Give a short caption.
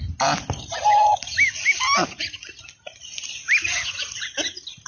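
Domestic geese and their goslings calling while they forage: a steady scatter of short, high peeps from the goslings, mixed with lower calls from the adult geese.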